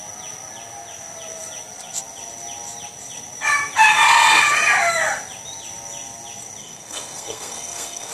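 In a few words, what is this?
rooster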